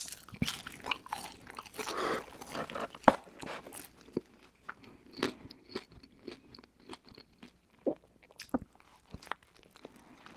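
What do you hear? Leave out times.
Close-miked eating sounds: a person biting into and chewing a Filet-O-Fish sandwich and fries.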